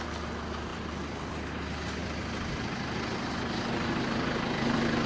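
Diesel engine of a Komatsu backhoe loader running steadily, growing louder as it is passed at close range, with a steady hum coming in about four and a half seconds in.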